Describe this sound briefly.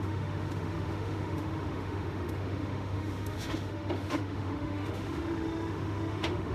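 Komatsu PC200 hydraulic excavator's diesel engine running steadily under digging load.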